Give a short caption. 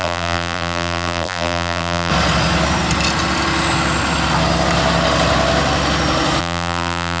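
John Deere 6930 tractor's six-cylinder diesel engine running steadily while ploughing with a mounted reversible plough, with a few short metallic knocks from the implement.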